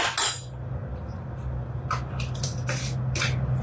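A measuring spoon and spice jar clinking as spice is measured out: two sharp clinks near the start, then a few lighter taps in the second half. A steady low hum runs underneath.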